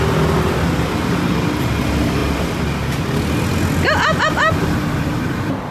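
Street traffic noise, a steady low rumble of passing vehicles. About four seconds in, four quick high-pitched rising calls sound over it. Near the end it gives way to quieter indoor room tone.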